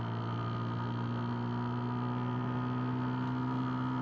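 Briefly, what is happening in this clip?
Unique Tornado 150 motorcycle's single-cylinder 150cc engine running at a steady cruise, over a steady rush of wind and road noise.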